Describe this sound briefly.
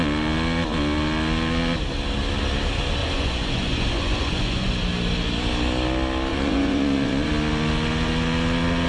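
Dirt bike engine at high revs, its pitch climbing again and again as the rider accelerates and shifts up through the gears. It is heard from the rider's helmet camera with wind noise, and the audio cuts abruptly a few times.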